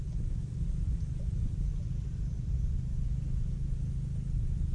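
Steady low rumble, loud and wavering in level, with no voices over it.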